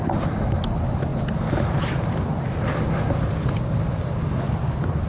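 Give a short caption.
Insects chirring steadily.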